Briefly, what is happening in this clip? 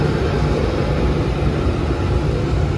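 Freight train hauled by a Siemens Vectron electric locomotive approaching and passing.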